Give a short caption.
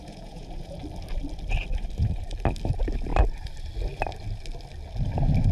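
Muffled underwater noise heard through a camera housing.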